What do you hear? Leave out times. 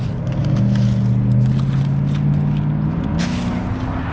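A motor vehicle drives past.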